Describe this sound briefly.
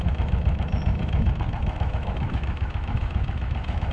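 A sailboat's inboard diesel engine running steadily as a deep, even rumble.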